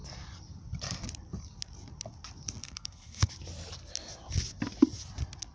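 A tomato squashed in the hand: a run of irregular wet clicks and crackles.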